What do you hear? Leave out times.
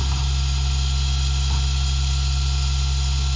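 International rear-loader garbage truck's engine idling steadily. Over it, a few knocks and stretches of rattling as trash cans are tipped and emptied into the rear hopper.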